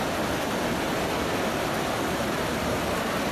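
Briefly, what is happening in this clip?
Indoor fountain's water jets and cascading channel splashing in a steady, even rush.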